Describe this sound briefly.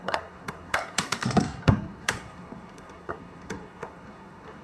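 A two-prong screwdriver clicking and scraping in the screws of a plastic electric kettle base as they are undone, with sharp knocks from the plastic body being handled.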